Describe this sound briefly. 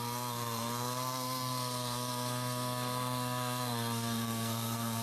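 Stihl MS381 two-stroke chainsaw running at full throttle while ripping a large log lengthwise, its engine speed sagging now and then as the bar loads up in the cut.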